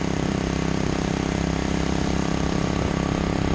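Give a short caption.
A go bike's small single-cylinder engine running on the road, with wind noise on the microphone.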